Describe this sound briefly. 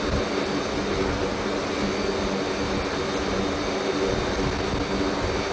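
The MC-130J's four turboprop engines running steadily, heard from inside the cargo hold with a low, even drone.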